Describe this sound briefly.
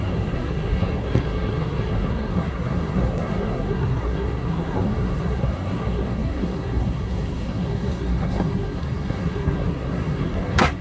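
Cabin sound of an Airbus A319 with IAE V2500 engines taxiing: a steady engine hum with two held tones over a low rumble.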